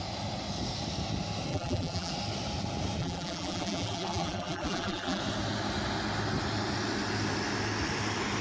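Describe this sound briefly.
A Komatsu wheel loader's diesel engine running steadily while its arms raise the bucket.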